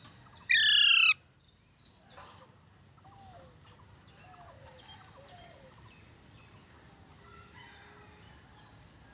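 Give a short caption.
Pet parrot calling.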